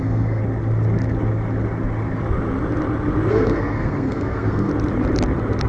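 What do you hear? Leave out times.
Axial Ryft radio-controlled truck driving over sand: a steady low drivetrain and motor hum, its pitch rising and falling a few times, with scattered sharp clicks, heard from a camera mounted on the truck.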